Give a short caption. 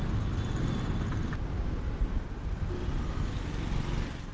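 Ride noise from a Honda Activa scooter moving through city traffic, mostly wind buffeting the microphone along with road and traffic noise.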